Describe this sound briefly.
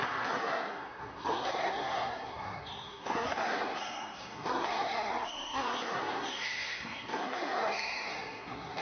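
A squash rally.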